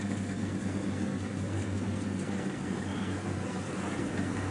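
Kubota DC70 rice combine harvester's diesel engine running steadily under load as the machine drives forward and cuts standing rice: a constant low drone with a hiss of machinery over it.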